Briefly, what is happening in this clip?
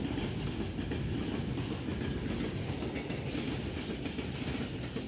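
Freight train of rail tank wagons passing at speed close by, a loud, steady rush of rolling noise with wheels clattering over the rail joints.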